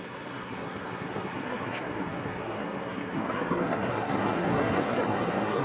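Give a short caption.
Ocean surf washing onto a sandy beach.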